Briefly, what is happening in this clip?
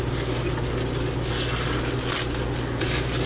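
A steady low hum runs throughout.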